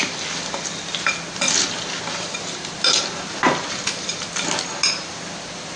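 Metal spoon stirring a rice stuffing in a glass bowl: soft scraping with about six sharp clinks of the spoon against the glass at irregular intervals.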